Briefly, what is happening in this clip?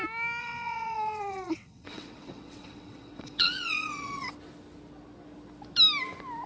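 Domestic cats meowing: a run of about ten long, drawn-out meows, each falling in pitch.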